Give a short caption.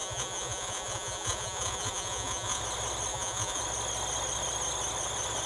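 Diesel engines of a KTR001 Tango Explorer railcar running as the train moves slowly past, with a low throb under a steady high whine.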